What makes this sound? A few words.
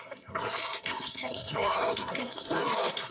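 hand pump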